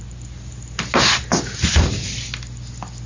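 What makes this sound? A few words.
knocks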